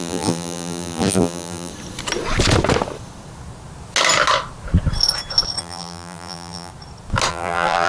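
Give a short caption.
A household-object chain-reaction machine at work: a string of separate clicks, knocks, clinks and short rattles as small parts fall, roll and strike.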